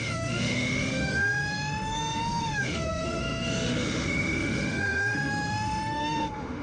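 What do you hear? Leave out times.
Dodge Charger Hellcat's supercharged 6.2-litre HEMI V8 with a JLT cold air intake, heard from the engine bay under hard acceleration.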